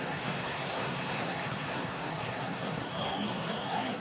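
Steady outdoor background noise like road traffic, with faint voices near the end.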